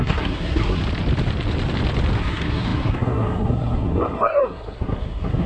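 Mountain bike descending concrete stairs and riding fast over pavement, heard on a camera mounted with the rider. Heavy wind buffeting on the microphone is mixed with the rattle and thumps of the bike over the steps. About four seconds in, two short high tones rise and fall.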